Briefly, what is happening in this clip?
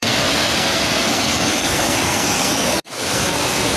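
Abbey Falls, a large multi-tiered waterfall in heavy flow, giving a steady rush of falling water.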